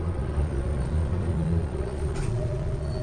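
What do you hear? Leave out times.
Volvo Olympian double-decker bus with a Cummins engine and ZF gearbox running on the road, heard from inside the lower deck.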